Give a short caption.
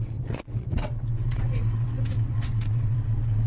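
A car engine idling, heard from inside the cab as a steady low rumble.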